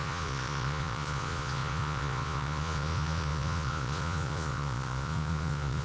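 A steady low motor hum with several steady tones, unchanging throughout.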